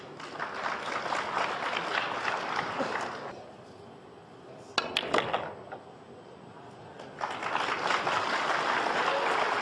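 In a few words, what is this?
applause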